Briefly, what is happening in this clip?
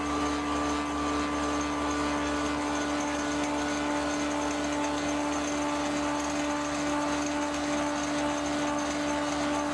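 1885 Ober copying lathe running and machining an axe handle blank: an even, unbroken machine whir with a steady hum, with no clear knocks or changes.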